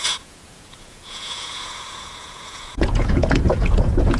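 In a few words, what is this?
wind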